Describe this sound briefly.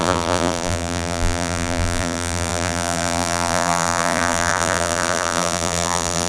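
Model VT 98 railbus running on a model railway: a steady hissy rolling noise from wheels and motor on the track, with scattered small clicks.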